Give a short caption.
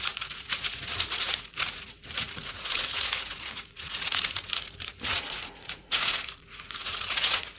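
Clear plastic protective film on a diamond painting canvas crinkling and rustling as a hand presses and smooths it flat, in a run of strokes broken by brief pauses.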